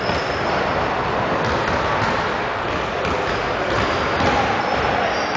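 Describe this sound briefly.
Basketballs bouncing on a hardwood gym floor, echoing in a large gymnasium, with a few short high squeaks.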